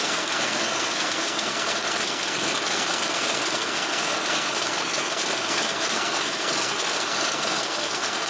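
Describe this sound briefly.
Douglas A-26B's Pratt & Whitney R-2800 radial engine running steadily at close range.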